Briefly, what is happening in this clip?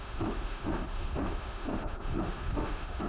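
Pannier tank steam locomotive L150 working a train past at close range.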